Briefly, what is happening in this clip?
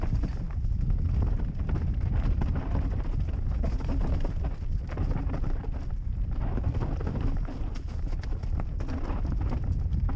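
Wind buffeting the action camera's microphone and the rattle of a YT Capra enduro mountain bike riding fast down a rocky trail.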